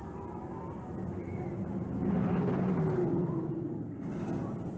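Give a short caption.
A roller coaster train rushing past.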